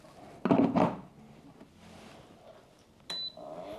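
A clear plastic storage-box lid being lowered and set onto the box, with a short plastic clatter about a second in. Near the end there is a sharp click with a brief high beep.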